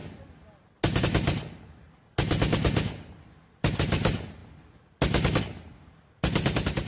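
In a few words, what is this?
machine gun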